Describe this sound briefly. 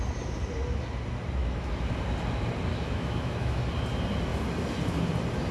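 Steady low rumble of outdoor urban background noise, heaviest in the bass.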